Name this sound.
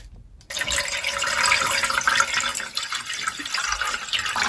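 water tap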